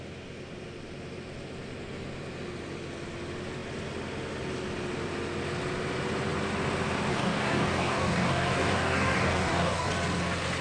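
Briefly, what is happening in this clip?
Tractor engine running under load while pulling a Horsch Terrano stubble cultivator through the field.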